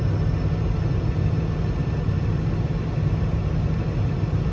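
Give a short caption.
Tractor engine running steadily, heard from inside the cab, while the hydraulics slowly raise the folding roller wings.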